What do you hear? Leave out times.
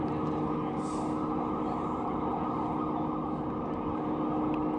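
Canal tour boat's engine running steadily, a drone with several steady pitches.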